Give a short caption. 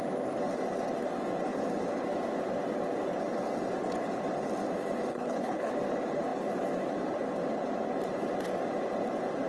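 Steady rush of a fume extractor drawing air through a flexible foil duct.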